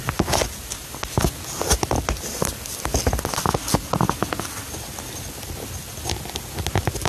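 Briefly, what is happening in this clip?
Handling noise from a hand-held phone camera being moved and repositioned: faint, irregular clicks, taps and rubbing in clusters.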